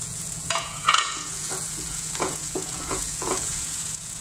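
Chopped tomatoes and fried onion masala sizzling in a nonstick frying pan while a wooden spatula stirs and scrapes through them. A series of short scraping strokes starts about half a second in over the steady sizzle, and the sound cuts off suddenly near the end.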